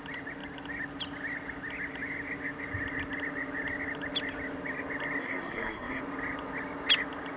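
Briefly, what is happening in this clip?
A flock of European bee-eaters calling at their colony.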